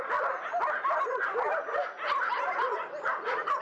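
Many shelter dogs in wire-mesh pens barking and yelping at once, a dense, continuous chorus of overlapping calls.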